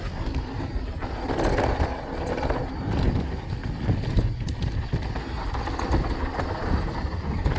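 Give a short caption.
Mountain bike rolling fast down a dirt and gravel trail: a steady rumble of knobby tyres on the ground, with short rattles and clicks from the bike over bumps.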